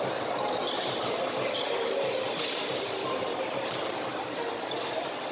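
Basketball bouncing on a hard court during play, over a steady hubbub of spectators in a large echoing hall.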